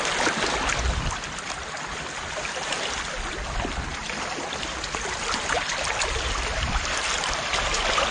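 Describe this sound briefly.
Seaside ambience on a rock breakwater: water lapping and gurgling among the stones.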